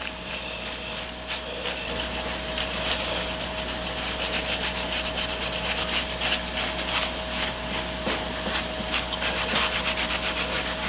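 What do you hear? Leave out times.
Swan air compressor valve plate rubbed back and forth by hand on a paper shop towel dampened with WD-40.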